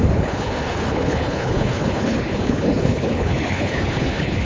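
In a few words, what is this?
jet engine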